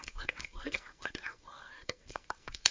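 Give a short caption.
Fast, close-miked hand sounds: a quick run of snaps, flicks and taps making sharp clicks, with soft whispering.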